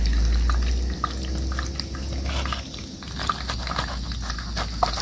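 Knife cutting through a crisp fried bread pakora on a wooden chopping board: scattered small crunches and light knocks over a low, steady rumble.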